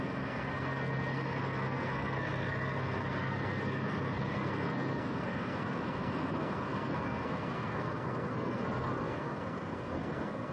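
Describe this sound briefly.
Diesel engine of a long-hood Peterbilt-style semi tractor pulling a trailer at low speed, running steadily and growing louder as it comes closer.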